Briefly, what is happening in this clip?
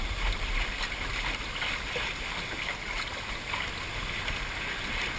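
El Toro sailing dinghy under way.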